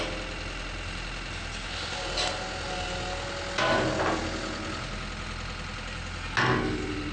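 Hydraulic excavator's diesel engine idling steadily, with three sharp metallic clanks that ring briefly: one at the start, one about three and a half seconds in and the loudest about six and a half seconds in, as the steel beam held by the bucket knocks into place.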